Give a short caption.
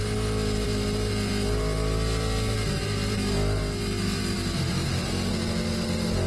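Ducati Panigale 899's L-twin engine under way, heard through a helmet-mounted camera.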